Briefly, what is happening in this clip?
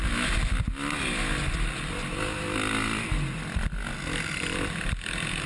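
Dirt bike engine revving up and down as it is ridden hard over a motocross track, heard from a helmet-mounted camera with wind rush on the microphone. Sudden knocks come through again and again as the bike hits the bumps.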